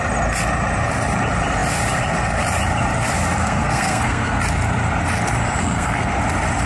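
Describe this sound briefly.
Steady outdoor background noise: a low, uneven rumble under a constant hiss, with a few faint soft clicks.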